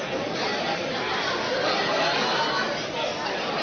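Steady babble of a large crowd talking at once in many small groups at tables, filling a big hall with overlapping voices and no single voice standing out.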